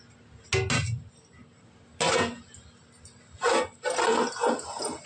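Metal cookware clanking as the weight and lid are taken off a pot of biryani cooked on dum: a few separate knocks about a second apart, the loudest about one and a half seconds in, then a short rattle.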